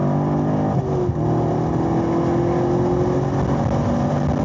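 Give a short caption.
Chevrolet Camaro SS 1LE's 6.2-litre V8 running hard, its pitch climbing under acceleration and breaking off at the gear changes.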